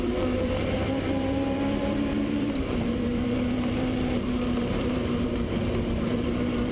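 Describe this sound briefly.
Supercharged BMW E30 race car's engine running hard, heard inside the stripped cabin. Its pitch holds mostly steady.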